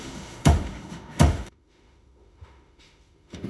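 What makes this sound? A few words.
thud and scream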